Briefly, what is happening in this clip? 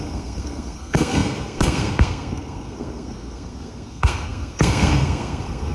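Aerial firework shells bursting in a rapid series.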